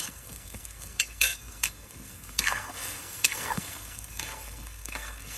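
Metal ladle scraping and knocking against a wok in irregular strokes as frog pieces are stir-fried, with the food sizzling underneath.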